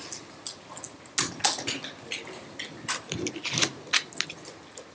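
Scattered rustling, clicks and knocks of a class handling paper quiz sheets and shifting at their desks, irregular and loudest in the middle of the stretch.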